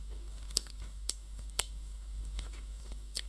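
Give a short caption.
Close-miked chewing and crunching of crumbly edible clay (Turkestan white and blue Uzbek clay with cream), giving many small sharp crackles, over a steady low electrical hum from the recording setup.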